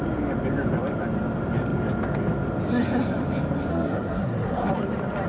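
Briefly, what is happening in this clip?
Steady engine and road noise heard from inside a moving vehicle's cabin: a constant drone with a few steady humming tones, and faint voices now and then.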